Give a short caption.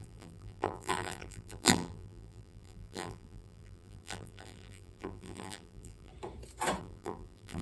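Scattered light metallic clicks, taps and scrapes from a screwdriver and hand tools working a part into place at the top of a John Deere L130 lawn tractor's front steering spindle, with a few sharper knocks.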